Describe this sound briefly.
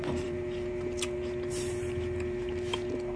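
A person chewing crisp, juicy camias (bilimbi) fruit.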